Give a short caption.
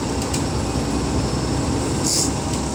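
Upper-deck cabin noise of a New World First Bus double-decker (fleet no. 6017) on the move: a steady rumble of engine and road.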